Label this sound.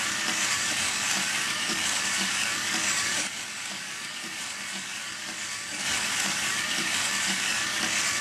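toy robot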